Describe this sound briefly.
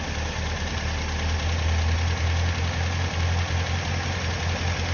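A Fiat 125p's 1.3-litre four-cylinder engine idling at low revs, a litre of diesel mixed into its oil as an engine flush.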